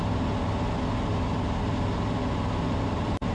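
Cessna 150's four-cylinder Continental O-200 engine and propeller droning steadily at cruise power, the mixture just leaned. The sound breaks off for a split second about three seconds in.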